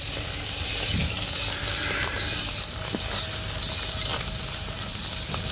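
Pangasius catfish grilling in a wire basket over glowing charcoal, sizzling faintly, with scattered small crackles.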